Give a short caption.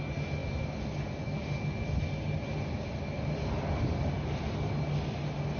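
81-717.5P metro train approaching through the tunnel: a low steady rumble that grows slowly louder, with a faint steady high whine above it.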